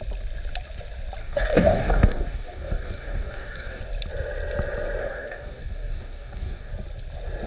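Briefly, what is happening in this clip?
Underwater sound picked up by a camera.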